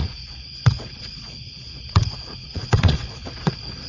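A boardball rally: a ball smacked by hand and bouncing off the low game board in sharp hits, about seven of them, with the loudest pair about three seconds in. Insects trill steadily behind.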